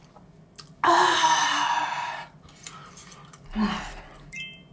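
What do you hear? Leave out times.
A woman's long, loud voiced exhale as she stretches her arms.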